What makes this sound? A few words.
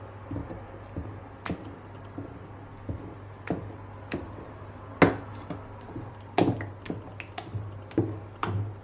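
wooden spoon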